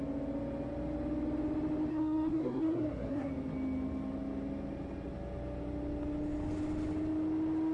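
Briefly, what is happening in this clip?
Detroit Diesel Series 50G natural-gas engine of a NABI 40-LFW bus pulling through the gears with its Allison B400R automatic transmission.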